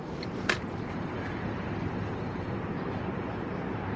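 Steady low hum of a vehicle engine running, with one sharp click about half a second in.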